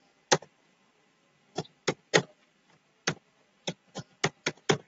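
Computer keyboard keys being typed: about ten separate quiet key clicks at an uneven pace, quickening near the end, as a password is entered.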